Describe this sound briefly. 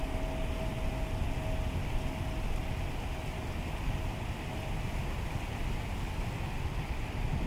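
A passenger train running along the track by the lake.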